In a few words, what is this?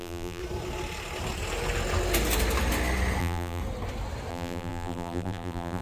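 crossing barrier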